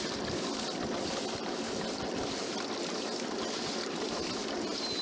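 Steady rush and trickle of water along the hull of a pedal-powered boat under way.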